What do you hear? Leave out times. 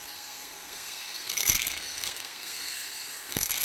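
Vacuum cleaner running over carpet.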